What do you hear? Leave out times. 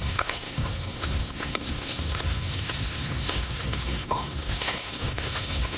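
Fresh curry leaves sizzling in hot oil with cumin seeds and dried red chillies in a kadai as a tempering.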